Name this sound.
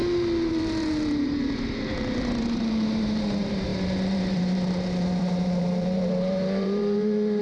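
motorcycle engine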